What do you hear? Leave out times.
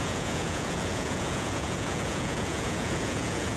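Fast mountain river rushing through rapids and a narrow rock gorge.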